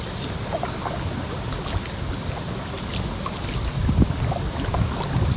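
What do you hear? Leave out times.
Paddling a packraft on a river: water splashing and dripping off the paddle blades over a steady rush of water.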